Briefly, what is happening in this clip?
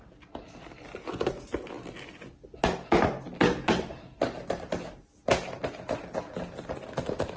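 Irregular taps and thunks from rubber dinosaur hand puppets being handled, their jaws snapped and knocked against each other and the table.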